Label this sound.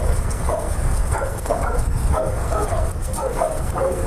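dog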